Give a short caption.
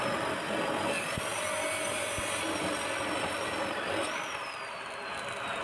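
Stick (shielded metal arc) welding arc crackling and sizzling on steel plate, with scattered sharp pops.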